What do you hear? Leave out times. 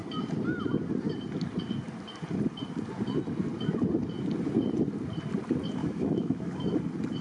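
Wind buffeting the microphone in uneven gusts.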